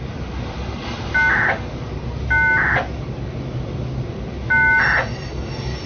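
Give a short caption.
Three short bursts of dial-type beeps, each a chord of steady tones ending in a brief squelch crackle, as from a two-way radio scanner picking up tone signalling. Under them runs a steady low rumble.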